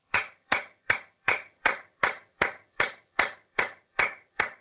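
One person clapping their hands close to the microphone: about thirteen sharp, evenly spaced claps at a steady, measured pace of nearly three a second, stopping shortly before the end.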